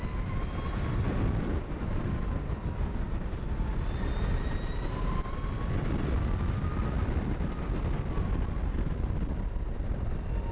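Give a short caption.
LiveWire electric motorcycle's motor whining at speed, its pitch gliding up and down as the bike speeds up and slows, over heavy wind rushing across the microphone.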